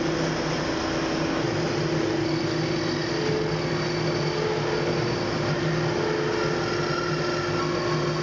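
Steady hum and whir of running woodshop machinery, with a constant low drone and no cutting chatter.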